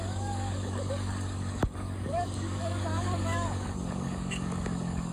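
Motorcycle engine running steadily under its riders, its note shifting higher about four seconds in, with a voice carrying a gliding tune over it. A single sharp click comes about one and a half seconds in.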